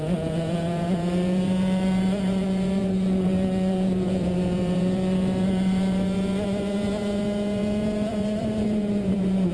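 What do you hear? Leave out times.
Two-stroke racing kart engine at race pace, heard from on board the kart.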